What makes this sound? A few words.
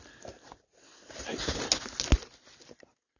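rustling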